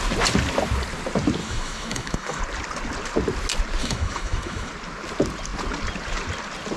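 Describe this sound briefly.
Water lapping against a plastic kayak hull, with light clicks and knocks from handling the fishing rod and reel.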